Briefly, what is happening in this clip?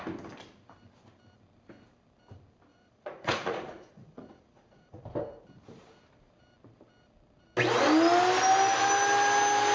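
A few knocks as the wooden barrel is handled.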